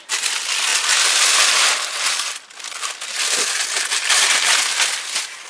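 Tissue paper crinkling and rustling as it is pulled out of a doll box. It comes in two spells with a short pause about two and a half seconds in, and the second spell ends with a few sharp crackles.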